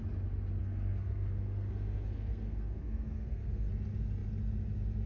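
Steady low rumble of road and engine noise inside a moving car's cabin at highway speed, with a faint steady hum.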